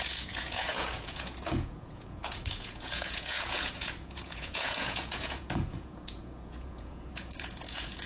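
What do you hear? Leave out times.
Foil wrappers of 2019 Bowman baseball card packs crinkling and tearing as the packs are opened by hand, in irregular short crackly bursts.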